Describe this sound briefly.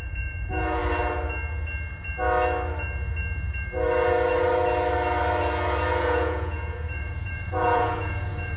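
A CN ES44AC diesel locomotive's air horn sounds a chord in repeated long and short blasts, the grade-crossing warning sequence. It grows louder as the train approaches over a low, building diesel rumble.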